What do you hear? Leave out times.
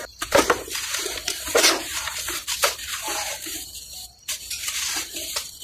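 Lumps of dry red dirt crushed and crumbled by hand, with crisp, gritty crunches and the crumbs trickling down onto loose dirt.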